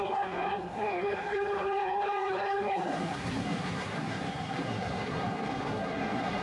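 Twin WDM-3A diesel locomotives approaching at about 110 km/h with the horn held in one long, steady blast, its pitch dropping as they pass about two and a half seconds in. Then the steady rushing noise of the LHB coaches going past at speed.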